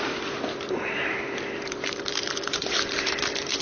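Foil wrapper of a Panini Limited hockey card pack crinkling as it is handled and torn open, faint at first, the crackle growing denser over the last two seconds.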